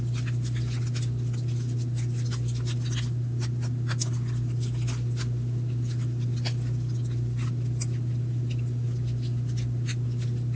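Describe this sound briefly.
Wet slime being squished and kneaded by hand, a string of small sticky clicks and crackles as foaming hand soap is worked in, over a steady low hum.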